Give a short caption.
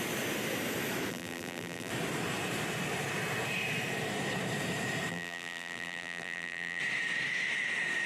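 F-16 fighter jets' turbine engines running as they taxi.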